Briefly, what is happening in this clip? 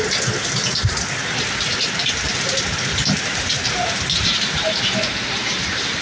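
Heavy rain falling steadily, with irregular drops and drips ticking close by.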